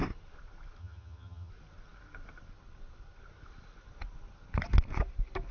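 Kayak paddle working the water: splashes and drips from the blades, with a cluster of louder splashes and knocks about four and a half seconds in.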